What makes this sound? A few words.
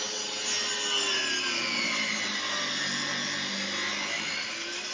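table saw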